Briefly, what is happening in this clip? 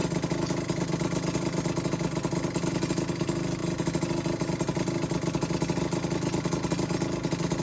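Yamaha TZR two-stroke motorcycle engine idling steadily while the bike stands.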